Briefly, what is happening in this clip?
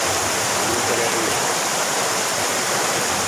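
Forest river running fast over rocks and shallow rapids, a steady rushing of water. The river is up after rain.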